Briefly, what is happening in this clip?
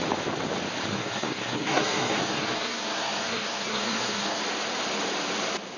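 Rushing water of the wake churning behind an Artnautica LRC58 powerboat under way, mixed with wind on the microphone.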